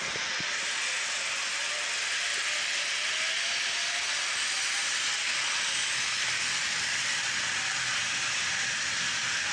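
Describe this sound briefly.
HO scale model trains running on plastic sectional track: a steady mechanical clatter of wheels and mechanisms.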